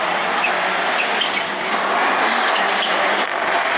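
Rallycross Supercar engine running hard as the car drives by, with a rush of tyre and track noise; it gets louder from about two seconds in.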